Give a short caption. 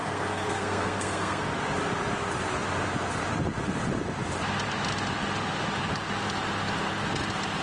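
Diesel engines of asphalt-paving machinery running steadily: a tracked asphalt paver laying asphalt, with a road roller at work. The engine note shifts abruptly a few times.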